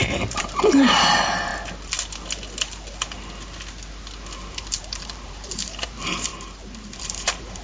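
Plastic lollipop wrapper being crinkled and picked at by hand, a fiddly wrapper that won't come off easily, giving scattered small crackles and ticks.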